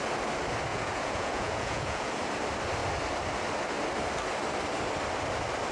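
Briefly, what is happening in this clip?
Steady outdoor rushing noise: wind buffeting the microphone over the rush of water.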